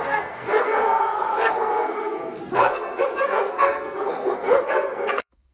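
A pack of dogs barking and howling over one another, many voices at once, cutting off suddenly near the end.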